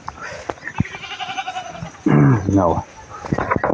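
Calves bawling: a faint, higher call about a second in, then a louder, wavering call a little after two seconds. A few sharp clicks follow near the end.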